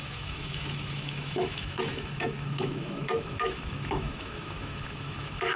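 Black plastic spatula knocking and scraping against a nonstick pan of fish and chayote simmering in broth, about eight light knocks spread over the middle and two close together near the end, over a low steady hum.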